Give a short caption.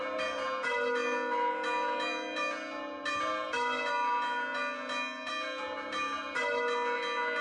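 Hand-rung church bells from a set of four, the largest an A3 bell cast by De Poli in 1921 and the other three by Paolo Capanni in 1951. They ring in a continuous run of overlapping strokes.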